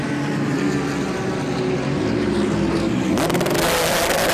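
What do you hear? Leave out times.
Race car engines drone with slowly falling pitch.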